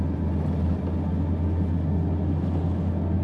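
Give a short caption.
Car engine and road noise heard inside the cabin while driving.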